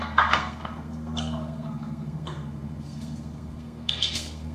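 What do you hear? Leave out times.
Scattered metal clinks and knocks as an oil pump is handled and slid into place on the front of an LS V8 block's crankshaft.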